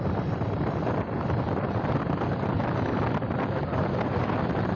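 Steady rush of wind on the microphone of a moving motorcycle, mixed with the bike's engine running at cruising speed.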